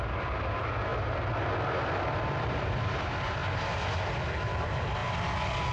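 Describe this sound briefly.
Jet airliner's engines running: a loud, steady rush of noise with a thin whine held at one pitch.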